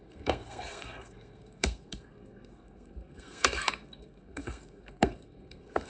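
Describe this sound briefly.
A spoon stirring thick, creamy mashed potatoes in a stainless-steel pot: soft squelching with irregular clinks of the spoon against the side of the pot.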